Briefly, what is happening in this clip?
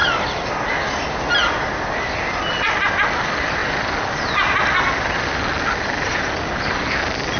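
Steady quiet outdoor background with a few short bird calls.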